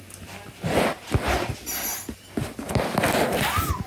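Irregular rustling and soft knocks of movement and handling close to the microphone, with a brief wavering high-pitched tone near the end.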